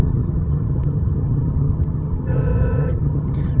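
Steady road and engine noise inside the cabin of a moving Maruti Suzuki Vitara Brezza. A vehicle horn sounds once, about two and a half seconds in, for just over half a second.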